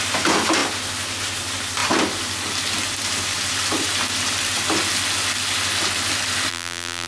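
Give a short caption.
Pork and vegetables sizzling steadily in a frying pan as they are stir-fried.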